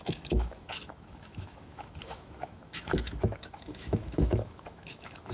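Two dogs eating duck dog food from one wooden bowl: irregular chewing, biting and licking, with several dull knocks as the bowl is bumped on the wooden table.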